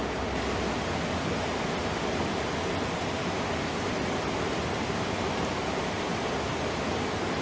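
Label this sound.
stream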